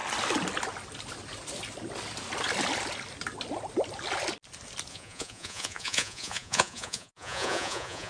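Shallow muddy canal water trickling and splashing softly as people wade through it and grope in the bank holes with their hands, with scattered small clicks and knocks.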